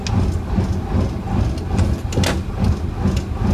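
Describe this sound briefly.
Three short high beeps.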